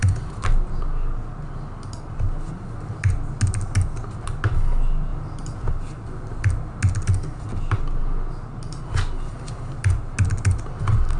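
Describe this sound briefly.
Typing on a computer keyboard: irregular runs of key clicks with short pauses between them, and dull low thuds on the desk.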